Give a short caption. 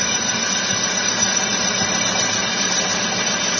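Metal lathe running, spinning a tractor brake disc while the tool bit skims its face to resurface it: a steady motor hum under the hiss of the cut.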